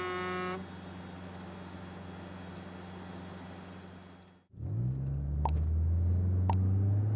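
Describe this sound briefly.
Concrete mixer truck engine running steadily, with its horn honking.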